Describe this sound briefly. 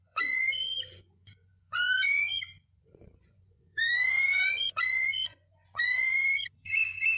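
Bald eagle calling: a string of short, high, rising whistled calls.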